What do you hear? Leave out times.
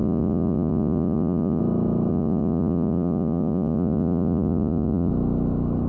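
Twin-cylinder motorcycle engine running steadily under way, heard from on the bike.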